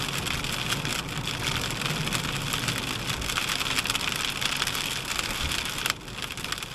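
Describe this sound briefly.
Rain and hail hitting the roof and windshield of a moving car, heard from inside the cabin as many sharp ticks of individual impacts over steady road noise.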